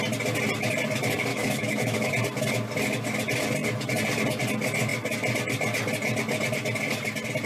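Car engine idling steadily with a fast, choppy exhaust pulse and a steady high tone over it.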